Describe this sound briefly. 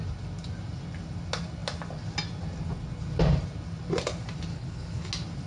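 Metal spoon clinking and scraping against a stainless steel mixing bowl while pork chops are stirred in marinade.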